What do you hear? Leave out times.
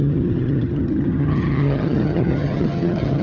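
Off-road motorcycle engine running hard, its pitch rising and falling again and again as the throttle is worked and gears change.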